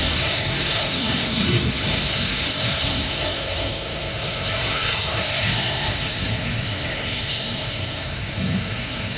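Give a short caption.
Electric 450-size RC helicopter, an HK-450 clone of the T-Rex 450, flying: a steady high motor whine over the rotor blades' whoosh. Its tones sweep up and down as it moves about.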